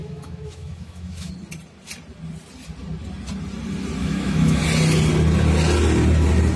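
A motor vehicle passing by: a low engine rumble and a rush of noise that grow louder about three and a half seconds in, peak a second or two later, then ease off.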